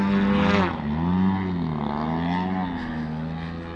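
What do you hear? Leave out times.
Giant-scale Extra 330SC radio-controlled aerobatic planes flying. Their engine and propeller pitch repeatedly rises and falls as the planes throttle through manoeuvres and pass by.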